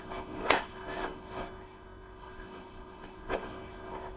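Chimney inspection camera being fed down a flue: a few sharp knocks, two near the start and one about three and a half seconds in, with light rubbing and scraping between them as the camera and its rod move against the flue.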